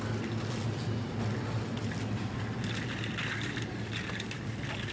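Grocery store background: a steady low hum, with rustling and handling noise for a second or so about three seconds in.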